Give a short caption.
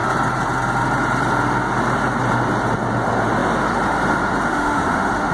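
GMC truck engine running, powering the National 600B boom crane's hydraulics as the boom is raised and extended.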